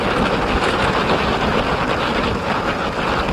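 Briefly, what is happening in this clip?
Rain pelting the roof and windshield of a minivan, heard from inside the cabin.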